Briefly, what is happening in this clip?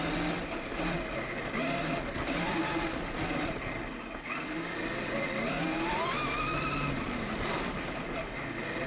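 Electric drive of a radio-controlled Traxxas E-Maxx monster truck whining as it drives over grass, rising and falling in pitch with the throttle.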